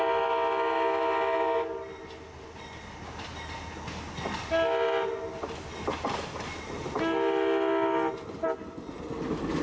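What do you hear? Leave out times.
A Budd RDC self-propelled railcar sounds its chime air horn.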